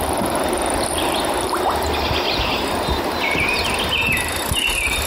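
Lake water lapping and trickling quietly around a small boat, with a run of short high chirps repeating from about two and a half seconds in.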